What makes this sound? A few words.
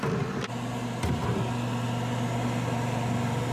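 appliance hum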